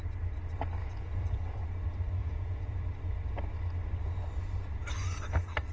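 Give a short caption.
Steady low rumble of a car driving on a wet road, heard from inside the cabin.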